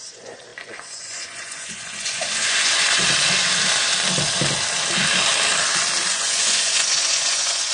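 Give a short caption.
Chicken patties, fried eggs and bacon sizzling together in a nonstick frying pan while a spatula works the food.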